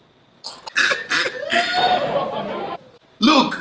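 A man laughing hard in loud, breathy bursts, starting about half a second in, followed by a short separate vocal outburst near the end.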